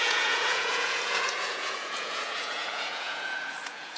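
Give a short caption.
An aircraft passing overhead.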